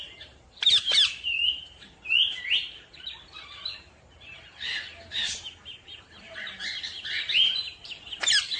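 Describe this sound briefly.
Parrots chattering: a steady run of short chirps, squawks and warbling calls, with a few sharp clicks scattered through.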